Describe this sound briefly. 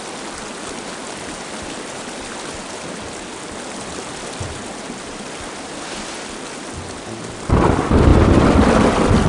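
Steady soft rain hiss, slowly growing louder.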